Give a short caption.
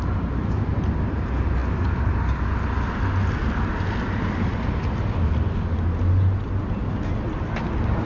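Street traffic ambience: a steady low rumble of cars on the road.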